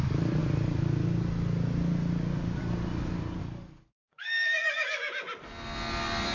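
Road traffic with vehicle engines running for about four and a half seconds, then cut off. After a brief silence there is a short sound that wavers up and down in pitch, and then the steady motor whine of a pressure washer spraying the car.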